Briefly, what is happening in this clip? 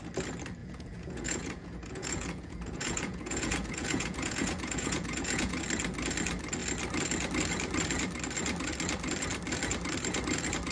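Outsole stitching machine running, rapidly clattering as it lockstitches a new leather sole to the boot's welt.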